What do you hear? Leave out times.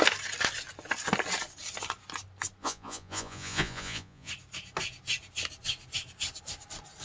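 Paper rustling and crinkling as it is handled, with quick dabbing and rubbing strokes of an ink blending tool against an ink pad and along the paper's edges.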